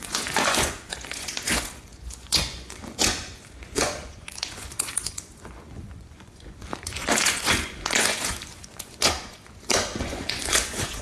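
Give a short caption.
Slime loaded with beads, glitter and sequins being squeezed, stretched and kneaded by hand: irregular sticky clicks and crackles, with a few brief lulls.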